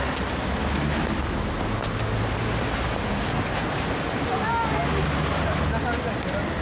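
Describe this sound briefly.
City traffic noise: a steady wash of road noise with a low, uneven rumble.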